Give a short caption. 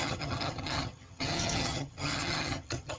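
Pencil drawn along a ruler on paper.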